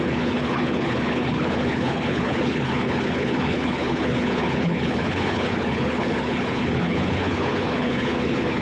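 Tow truck engine running with its rebuilt main hydraulic pump engaged and driving the wheel-lift boom, a loud steady drone with a constant hum. This is the test run of the pump after its scored shim was found, the fault that had left the boom unable to move.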